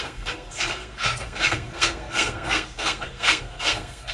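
Rhythmic rubbing or rasping strokes, about three a second, over a steady low hum.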